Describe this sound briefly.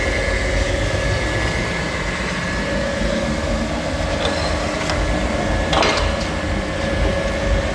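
Pipe seaming machine running, its drive giving a steady whine over a low rumble as the seaming carriage travels along a round metal pipe.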